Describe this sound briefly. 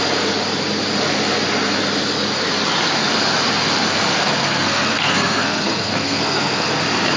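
Small hobby servo whirring in short spurts as it tilts the hexacopter's tail motor mount for yaw control, over a steady hiss with thin high-pitched tones.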